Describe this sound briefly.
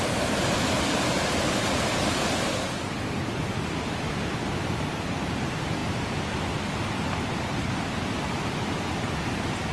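Mountain creek cascading through a rocky gorge.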